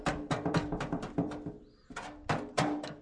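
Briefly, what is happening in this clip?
Chicken manure and leaves being scraped and scooped into a cast iron tub for a worm bin: a series of harsh scraping strokes, some in quick runs, many with a low ringing tone from the metal.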